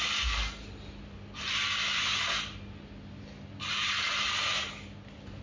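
Small Lego Boost electric motors and plastic gears whirring in three bursts of about a second each, as keys are pressed to drive the Lego forklift robot.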